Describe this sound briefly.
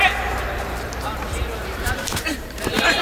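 Kickboxing ring ambience.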